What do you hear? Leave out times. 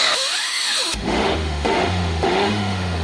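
1996 Honda Acty mini truck's three-cylinder engine through a race exhaust, revving and running hard in a string of short cuts.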